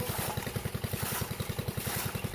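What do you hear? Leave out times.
A small engine running steadily at a constant speed.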